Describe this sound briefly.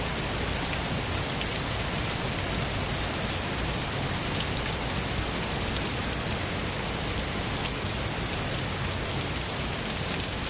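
Loud, steady rush of a waterfall, an even wash of noise from low to high pitches.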